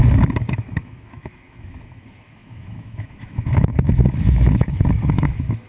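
Rushing wind buffeting the microphone of a camera riding a fast-moving, spinning amusement ride car, with the ride rumbling and rattling. The noise surges loud near the start, dies down to a lull, then surges again from about three and a half seconds in for around two seconds.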